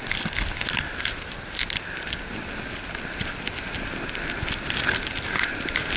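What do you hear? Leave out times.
Snowboard sliding over snow.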